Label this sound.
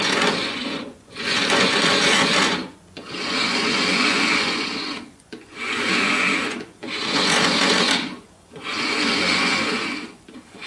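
electric motor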